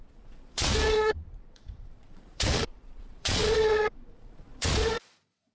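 Kendo sparring: four loud bursts, bamboo shinai strikes cracking on armour together with sharp shouted kiai, some held for about half a second. The sound cuts off suddenly a little after four and a half seconds in.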